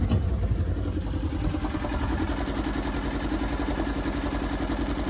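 Polaris Ranger 900 XP's twin-cylinder engine idling steadily, just after a cold start; it sounds pretty normal, with no misfire yet.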